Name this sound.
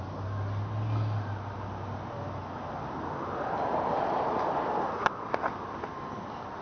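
car engine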